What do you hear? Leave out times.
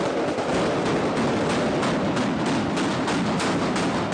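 Mascletà firecrackers going off.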